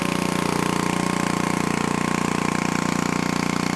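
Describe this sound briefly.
An engine running steadily at idle.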